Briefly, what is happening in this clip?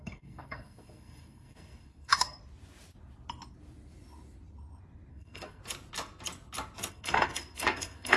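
Metal parts clinking and tapping as a flanged cover and a 30 mm socket are set onto a transfer case in a shop press.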